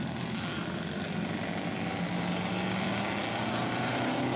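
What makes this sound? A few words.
race car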